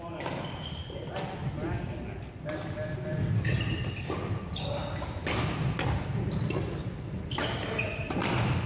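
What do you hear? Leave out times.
Badminton rackets hitting shuttlecocks, sharp cracks at irregular intervals, with thuds of footwork on a wooden floor, in a large sports hall, over background voices.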